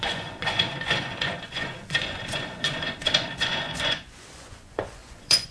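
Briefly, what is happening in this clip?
A large steel hex nut spun by hand along the freshly wire-brushed threads of a grade 8 bolt clamped in a vise.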